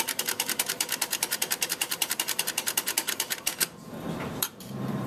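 Espresso grinder's doser lever being flicked rapidly to drop ground coffee into a portafilter, a fast even clacking of about ten clicks a second that stops just before four seconds in. A single sharp knock follows, then a steady low hum starts near the end.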